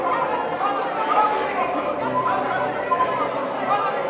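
Many voices speaking at once without a break, a congregation praying aloud together, each person on their own words.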